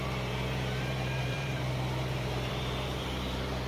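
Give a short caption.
Diesel tractor engine running at a steady speed, a loud, even low drone that neither rises nor falls.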